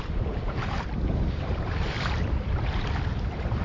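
Wind buffeting the microphone with a steady low rumble, over the wash of shallow sea water at the shoreline, with short swishes several times.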